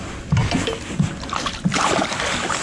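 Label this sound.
fish splash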